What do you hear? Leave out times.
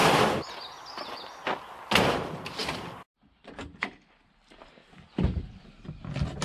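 Hollow knocks and clatter of plastic poultry transport crates being handled and set into a utility vehicle's metal cargo bed.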